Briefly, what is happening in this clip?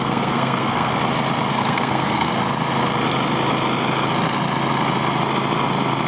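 Toro Power Max two-stage snow blower's small gasoline engine running steadily under load while the machine throws a continuous stream of snow from its chute.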